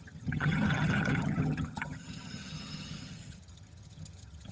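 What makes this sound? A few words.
water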